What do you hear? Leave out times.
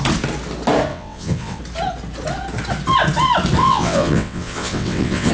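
Six-week-old Labrador Retriever puppies playing: scuffling.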